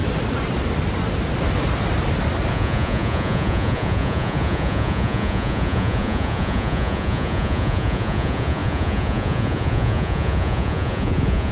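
Roar of Niagara's Horseshoe Falls: a loud, steady rush of plunging water, turning a little hissier about a second in.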